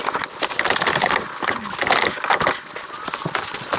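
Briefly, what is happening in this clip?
Irregular clicks, clinks and rattles of hand work on a car's gearbox from underneath.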